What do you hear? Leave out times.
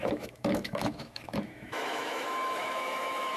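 A few knocks and rustles.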